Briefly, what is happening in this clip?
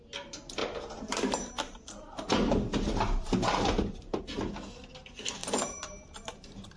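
Clicks, knocks and rattles of plastic parts being handled: the washing machine's plastic control-panel housing and circuit board being moved and its wire connectors worked by hand.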